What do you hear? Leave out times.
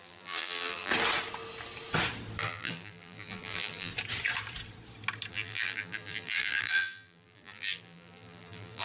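Cooking eggs in a nonstick frying pan: a string of sharp clinks, taps and knocks from the pan and kitchen utensils, scattered irregularly, with a silicone spatula stirring the eggs in the pan.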